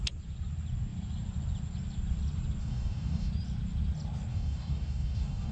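Wind buffeting the microphone, a heavy uneven low rumble throughout, with a faint steady high-pitched whine above it and a single sharp click just after the start.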